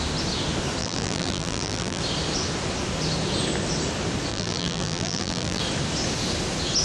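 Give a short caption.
Steady outdoor background noise with small birds chirping.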